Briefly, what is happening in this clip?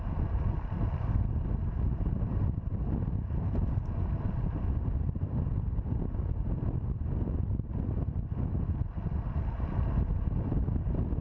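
Wind buffeting the microphone of a bicycle-mounted camera at riding speed, a loud steady rumble mixed with the hum of tyres on the asphalt.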